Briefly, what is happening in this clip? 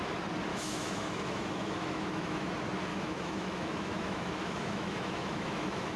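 UD Quester truck's diesel engine running steadily at low speed as it rolls onto a ferry's enclosed steel vehicle deck.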